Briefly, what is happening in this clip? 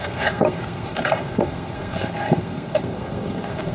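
A knife cutting through cooked bacon onto a wooden cutting board.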